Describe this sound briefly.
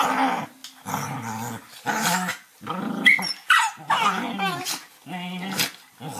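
A Eurohound puppy and a Nova Scotia Duck Tolling Retriever growling at each other in rough play-wrestling, in bouts that sound fierce but are play, with short snaps and scuffles between them.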